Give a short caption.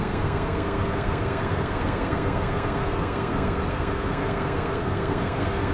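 Inside the cockpit of a Cessna Citation CJ3 in its climb after takeoff: the steady noise of its twin Williams FJ44 turbofan engines and the airflow, with a few steady whining tones over it.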